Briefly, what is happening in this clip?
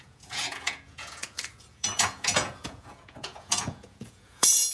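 Irregular clanks, rattles and scrapes of hand tools and metal suspension parts being handled during a coilover spring swap.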